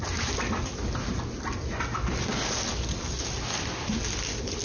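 Handling noise of a large diamond-painting canvas being rolled up by hand: a run of small, irregular rustles, crinkles and soft taps.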